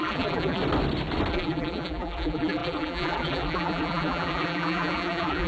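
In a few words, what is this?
off-road vehicle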